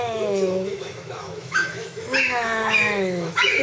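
A Pomeranian whining and yipping, with sharp yips about two seconds in and near the end, mixed with a person's high-pitched voice talking to it.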